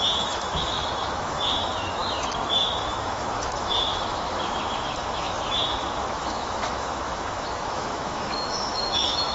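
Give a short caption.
Songbirds calling outdoors.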